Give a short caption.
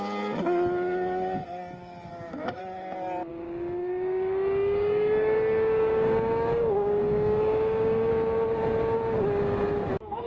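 Yamaha R6 inline-four with a Leo Vince full exhaust (stainless headers, titanium slip-on) running steadily at low revs.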